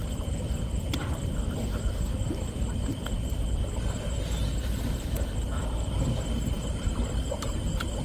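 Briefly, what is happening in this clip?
Night insects trilling steadily and faintly, with a few sharp wet clicks and smacks from eating by hand.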